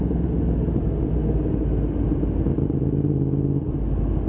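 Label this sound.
motorcycle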